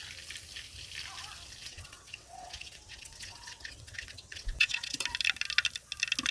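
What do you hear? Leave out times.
Hot oil sizzling and crackling in an iron karahi as deep-fried chicken pakoras are lifted out with a metal ladle, with a few light clicks and scrapes of the ladle.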